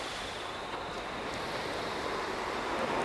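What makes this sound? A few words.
ambient noise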